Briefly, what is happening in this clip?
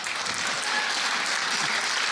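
Audience applauding: many hands clapping in a dense, irregular patter.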